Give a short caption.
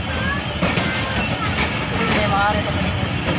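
Passenger train heard from an open coach doorway as it rolls through a station yard: steady running noise with frequent wheel clicks over rail joints and points.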